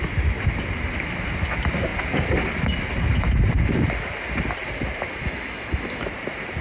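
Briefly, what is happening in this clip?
Low wind rumble buffeting the microphone, with a few sharp knocks of a football being kicked on an artificial-turf pitch.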